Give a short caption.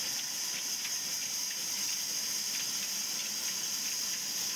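Old diesel engine running steadily while it drives a wood-cutting band saw by belt, the saw machinery running with a steady high hiss over the engine's rumble.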